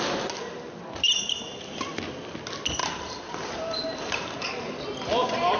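Badminton doubles play on a sports-hall court: a sharp, high shoe squeak on the court floor about a second in, followed by a few short sharp knocks, all echoing in the large hall.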